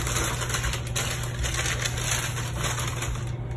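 Light rustling and a run of small clicks from objects being handled, over a low steady hum.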